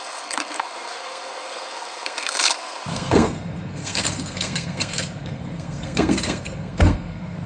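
Kitchen handling sounds: chopsticks and plastic lunch boxes clicking and tapping as bento boxes are packed, over a faint hum. Partway through, a low rumbling background sets in with a few sharper knocks, the loudest near the end.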